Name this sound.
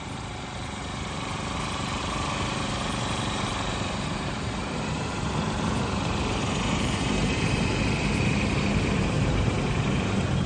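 engine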